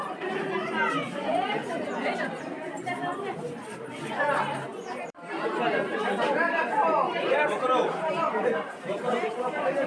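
Several people's voices chattering, not one clear speaker, with a momentary dropout about halfway through.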